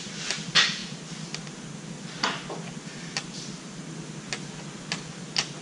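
Scattered light clicks and taps, about eight at uneven intervals, from small metal parts being handled on a bench-top oil friction and wear test machine, over a steady low hum.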